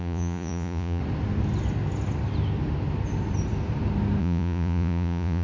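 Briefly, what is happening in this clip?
Outdoor ambience: a steady low hum that swells a little now and then.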